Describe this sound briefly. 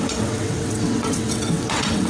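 Bitter gourd peels and seeds sizzling in hot oil in a non-stick frying pan while a metal slotted skimmer stirs and scoops them out.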